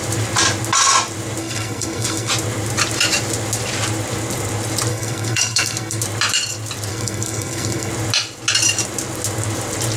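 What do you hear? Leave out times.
Water bubbling at the boil in a stainless steel saucepan on a gas burner, with a metal ladle clinking and scraping against the pot now and then, over a steady low hum.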